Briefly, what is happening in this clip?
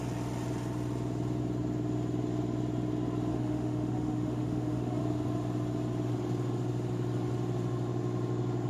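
A rice combine harvester's engine running steadily at a constant speed, with an even, unchanging hum.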